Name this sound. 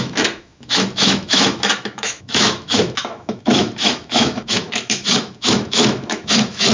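cordless driver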